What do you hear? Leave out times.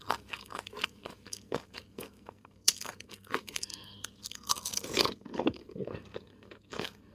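Close-miked crunching and chewing of pani puri, crisp hollow fried puri shells filled with mint water. Rapid small crunches run throughout, with three louder spells of heavier crunching.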